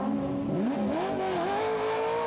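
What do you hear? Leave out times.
Ford Shelby GT350 Mustang's V8 engine at full race effort. It revs hard, pitch climbing and dropping again and again through gear changes and lifts for corners.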